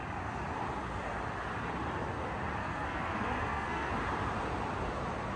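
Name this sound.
road traffic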